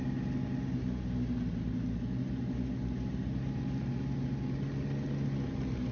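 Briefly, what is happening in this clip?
Snowmobile engine running at low speed, its pitch rising and falling several times as the throttle is eased on and off.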